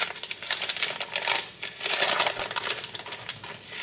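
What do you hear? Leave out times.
Packaging being crinkled and rustled by hand in an irregular run of crackles.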